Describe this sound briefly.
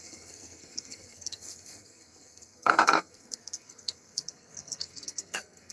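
Sliced onions, green chillies and garlic hit hot oil in an aluminium karahi and sizzle at once, a steady hiss throughout.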